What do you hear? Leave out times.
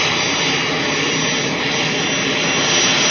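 Cessna 560XL Citation Excel business jet's twin turbofan engines running on the ground with a steady whine.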